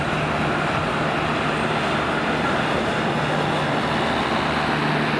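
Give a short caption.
Train running, a steady engine drone with a low hum under continuous rolling noise.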